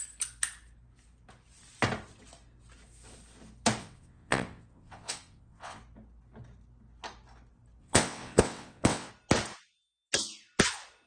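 Hammer blows on a steel bushing driver set in a Dodge 48RE transmission sun gear, driving out the worn sun gear bushing. A few separate strikes come first, then a steady run of about two blows a second near the end, each with a short metallic ring.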